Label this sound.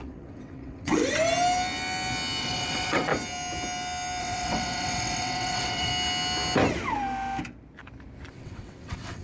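liftgate motor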